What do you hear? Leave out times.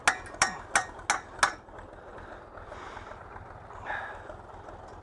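Tractor engine running steadily.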